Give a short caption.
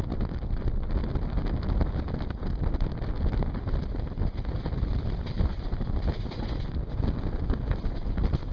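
Heavy wind buffeting the microphone at the open doorway of a moving passenger train, mixed with the train's running noise.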